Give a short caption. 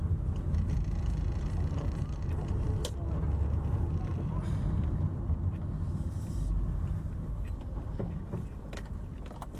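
Car engine and road noise heard from inside the cabin while driving.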